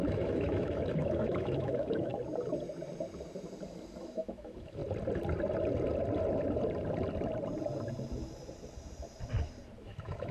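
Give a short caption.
Scuba diver breathing through a regulator, heard underwater: a thin hiss on each inhale.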